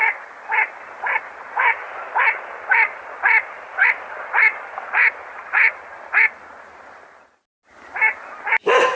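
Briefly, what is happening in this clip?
An animal calling.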